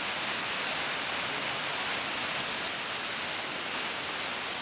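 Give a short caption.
Tall alpine waterfall cascading down a rock face, a loud, steady rush of white water heard close up.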